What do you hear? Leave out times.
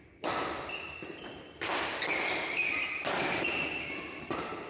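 Badminton doubles rally: about a dozen sharp racket hits on the shuttlecock.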